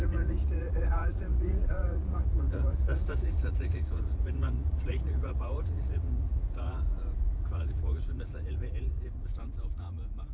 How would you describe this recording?
Rudi Franke Herold and Stefan Reuss take us on a guided tour through Weetfeld after our interview recording in the Old School. It’s an icy wind outside, and we decide to go by car together. Marcos da Costa Melo of FUgE (Forum for the Environment and Equitable Development) who had listened quietly to our recording joins us. Our tour traces the borders of former building plans and current developments. The Lanfermannweg was the Northern border of the former development plans leading right up to the Old School of the village, which we just left… once the sounds of a local forge would be heard around here… Nach unserem Gespräch in der Alten Schule, nehmen uns Rudi Franke Herold und Stefan Reuss mit auf eine Führung vor Ort. Es ist ein eisiger Wind draussen, und wir entschliessen uns, die Tour mit dem Auto zu machen. Marcos da Costa Melo (Geschäftsführer von FUgE), der unseren Tonaufnahmen schweigend lauschte, ist nun auch dabei.